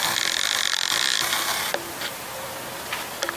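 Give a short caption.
Handling noise on the recording device.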